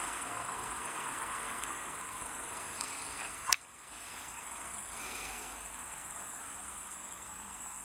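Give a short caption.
Crickets chirring in a steady, high-pitched trill, with a few sharp clicks.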